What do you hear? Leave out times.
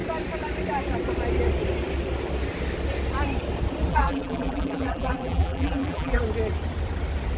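Street traffic with double-decker buses running close by: a steady low engine rumble under people talking.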